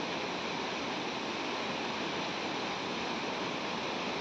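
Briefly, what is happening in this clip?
Waterfall: water falling and splashing down in a loud, steady, unbroken rush.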